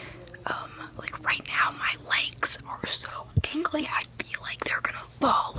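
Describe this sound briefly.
One person whispering rapidly and breathily close to the phone's microphone, in quick hissing bursts.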